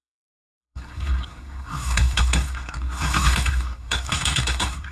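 Hard plastic parts of a toy tractor's rear-axle housing being handled, clicking and rattling in quick clusters as they are turned and shifted in the hands. Starts about a second in.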